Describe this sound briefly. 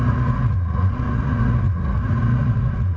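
Honda CBR1000RR's inline four-cylinder engine running at highway speed under a rush of wind noise.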